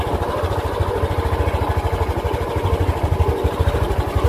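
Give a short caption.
A vehicle engine running steadily.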